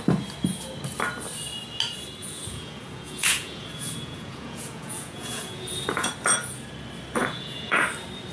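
Wooden rolling pin clacking and knocking against a stone rolling board as stuffed dough is rolled out: scattered sharp clicks, the loudest about three and a half seconds in, with a cluster about six seconds in and another near the end.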